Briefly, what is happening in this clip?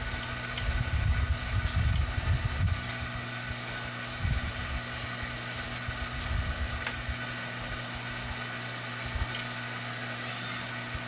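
Hot-air rework station blowing steadily: its small blower fan whirring and air hissing from the nozzle as it heats solder on a circuit board. Irregular low bumps and a few sharp clicks come over it.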